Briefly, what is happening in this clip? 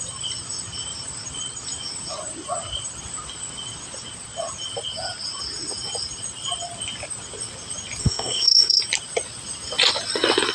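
Crickets and other insects chirping in several steady high trills, with a fast pulsing chirp at the very top.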